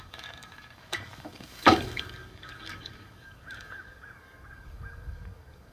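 A sharp metallic knock about one and a half seconds in, with a smaller one just before it, as the woven wire fence and its stretcher bar are handled. Then a quick run of crow caws, about half a dozen, around the middle.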